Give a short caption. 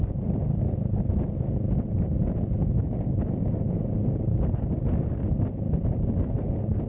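Kawasaki ER-5's parallel-twin engine running through a short Delkevic Mini 8-inch slip-on exhaust while the bike is ridden, loud and steady, picked up close from the fuel tank.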